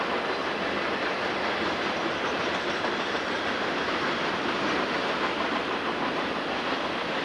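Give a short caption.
Two Conrail freight trains rolling past side by side downgrade in dynamic braking, a steady loud rumble.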